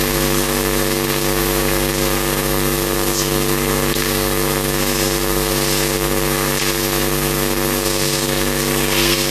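Steady electrical mains hum, a low buzz with a stack of even overtones, with two faint ticks about four and seven seconds in.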